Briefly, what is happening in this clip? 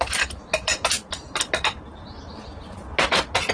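Kitchen scissors snipping kimchi in a glass bowl, many quick snips. After a short break, chopped green onions frying in oil in a frying pan, with a steady sizzle, occasional pops and a faint high tone that comes and goes.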